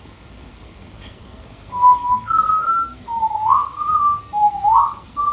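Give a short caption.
African grey parrot whistling.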